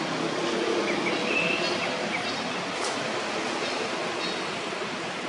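Steady outdoor hiss of open-air ambience, with a few faint high chirps about a second or two in.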